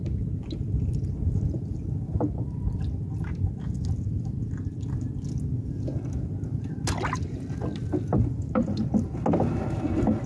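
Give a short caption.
Fishing net being hauled by hand into a small wooden outrigger boat: wet mesh and water splashing and dripping, with sharp knocks against the wooden hull, over the steady low sound of water lapping at the boat.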